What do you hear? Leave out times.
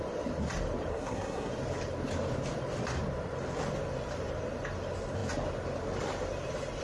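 Cement mortar being scooped by hand from a metal pan and thrown onto a brick wall.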